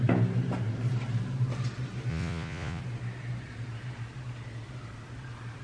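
A low, steady hum inside a concrete drain tunnel that slowly fades, with a few faint clicks in the first two seconds.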